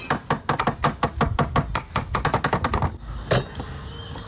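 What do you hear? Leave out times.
Knife chopping food on a cutting board.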